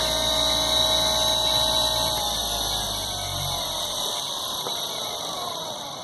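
Razor E300's 24 V 250 W DC scooter motor running quietly at its top speed of about 3,500 RPM with a steady whine. About two seconds in, it starts to wind down, the pitch falling and the sound fading, as the PWM speed controller knob is turned down.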